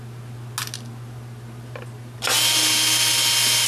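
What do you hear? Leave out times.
Cordless drill-driver with a Torx bit backing the small screws out of a hard drive's case.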